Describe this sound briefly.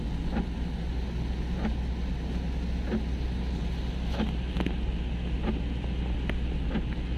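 Car driving in rain, heard from inside the cabin.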